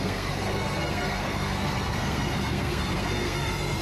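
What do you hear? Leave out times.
A band sawmill runs steadily as its blade cuts lengthwise through a 5-metre keruing hardwood log.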